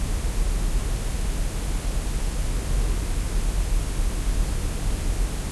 The sound of an empty room. Recorded with zoom h6n stereo
room, indoors, empty, room-noise, small-room, simple, silence